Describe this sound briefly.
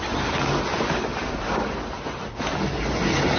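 Quilted nylon puffer jackets rustling as they are pulled on and adjusted, the rustle swelling and fading.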